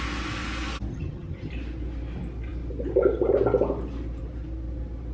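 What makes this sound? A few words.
water tap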